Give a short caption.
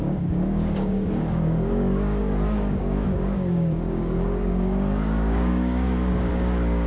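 Kawasaki Teryx KRX 1000 side-by-side's parallel-twin engine pulling under throttle, its pitch rising and falling as the driver accelerates and eases off along a dirt trail, heard from the driver's seat.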